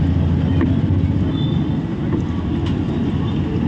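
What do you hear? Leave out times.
Battered snacks deep-frying in a wok of hot oil, over a steady low background rumble.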